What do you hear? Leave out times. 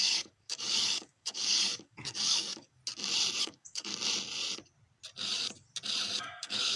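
Round file stroked by hand across the cutter teeth of a chainsaw chain.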